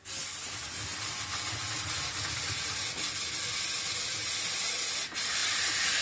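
LEGO EV3 motors and gear trains driving a robotic arm's joints, a steady hissing whir. The sound drops out briefly right at the start and again about four and a half seconds in. Near the end a motor whine rises in pitch.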